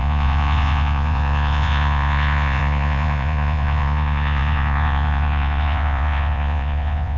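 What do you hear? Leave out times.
Loud heavy engine running steadily, with a deep, even tone.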